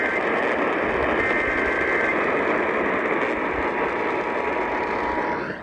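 AM radio hissing with heavy static. Through it come two short warbling Emergency Alert System data bursts in the first two seconds, the SAME header of an incoming alert, and about four seconds in the steady two-note EAS attention tone begins faintly under the static.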